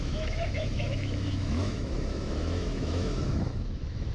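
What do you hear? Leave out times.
Police motorcycle engine running as it rides along, with heavy wind rush on the helmet-camera microphone.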